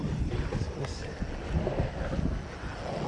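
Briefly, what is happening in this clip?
Wind buffeting the microphone, a steady low rumble, with a few sharp clicks.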